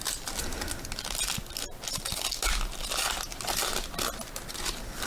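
A shiny wrapper on a baseball card pack is torn open and crinkled, making a string of short rips and crackles.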